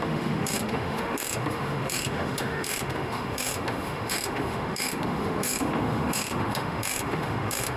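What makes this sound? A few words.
ratchet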